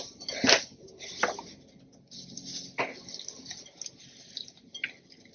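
Water poured from a jug into a glass bowl of dry sphagnum moss to soak it, with faint wet squishing and crackling as a hand presses the moss down, and a few soft knocks.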